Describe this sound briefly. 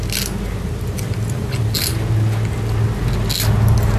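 Baby macaque biting and chewing a crisp wafer biscuit: about four short crunches over a steady low hum.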